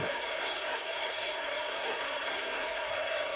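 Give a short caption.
A few light clicks and taps.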